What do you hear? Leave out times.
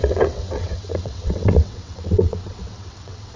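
Microphone handling noise as the mic is adjusted on its stand.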